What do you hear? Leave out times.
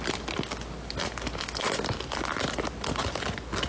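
Foil wrapper of a Panini Select baseball card pack crinkling and tearing in irregular bursts as it is ripped open by hand.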